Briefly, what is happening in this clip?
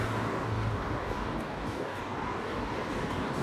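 City street traffic noise: a steady wash of car sound from the road alongside.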